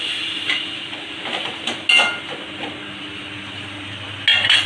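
Long steel spatula stirring and scraping in a metal kadai, with sharp metal clinks against the pan: one loud clink about two seconds in and two more about four and a half seconds in.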